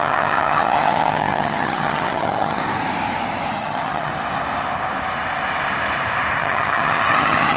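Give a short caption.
Diesel locomotives of a test train running past: a continuous heavy rush and rumble.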